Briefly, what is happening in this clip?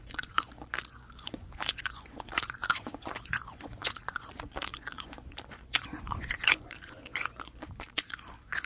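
Fini sugar-coated sour gummy candies being chewed close to a binaural microphone, heard as many small mouth clicks and chewing noises.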